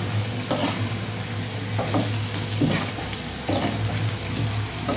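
Potato wedges frying in oil in a kadai, sizzling steadily while a spatula stirs in grated ginger and green chillies, scraping against the pan every second or so.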